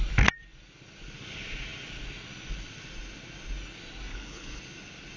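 Muffled go-kart noise picked up by a helmet-mounted GoPro: a steady noisy rumble with low buffeting. A loud knock comes about half a second in.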